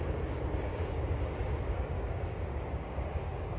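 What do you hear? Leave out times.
Boeing 787 Dreamliner jet engines landing.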